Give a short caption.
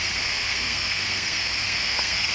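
Steady, high-pitched insect chorus in woodland, an unbroken buzz that holds its pitch throughout.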